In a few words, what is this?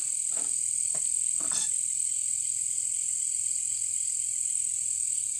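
insects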